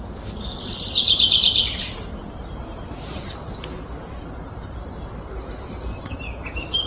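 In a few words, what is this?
bird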